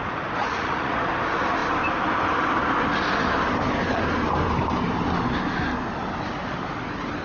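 Road traffic: the rumble and tyre noise of a passing vehicle, swelling to a peak about halfway through and then fading.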